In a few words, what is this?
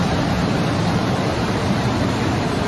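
floodwater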